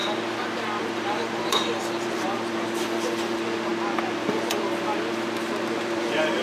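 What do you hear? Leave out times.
Steady low hum of electrical power equipment running under a 100 kW load. A few sharp metallic clicks come as the cam-lock cable connectors and meter leads at the panel are handled: one early.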